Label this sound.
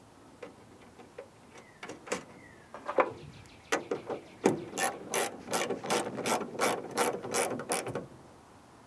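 ratchet wrench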